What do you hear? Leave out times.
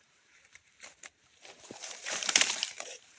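Rustling and crackling in dry leaves and brush: scattered short snaps and crackles.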